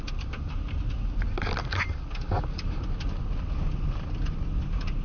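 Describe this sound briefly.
Car driving, a steady low rumble of engine and tyres heard from inside the cabin.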